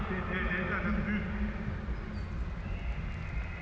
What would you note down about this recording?
distant sounds from the big anti TTIP demonstration, 200000+ people on the streets. heard from a distant place within Tiergarten park. (Sony PCM D50, Primo EM172)